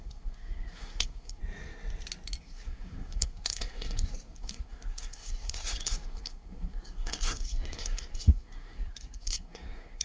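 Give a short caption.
Metal climbing gear, carabiners and protection on the rack, clinking and jangling in a string of irregular sharp clicks as the climber moves.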